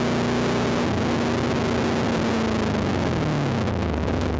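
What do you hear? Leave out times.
V8 Supercar engine heard from inside the cockpit, running hard at steady high revs.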